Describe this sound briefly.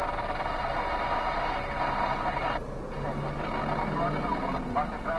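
Car radio speech playing inside a car cabin, a voice talking almost without pause, over a steady low rumble from the idling car and traffic.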